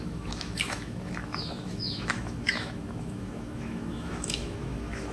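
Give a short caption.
A person chewing a mouthful of soft cream-filled choux-style cake.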